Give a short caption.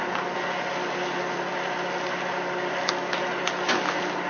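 Dry rice grains poured from a bag into a porcelain cup.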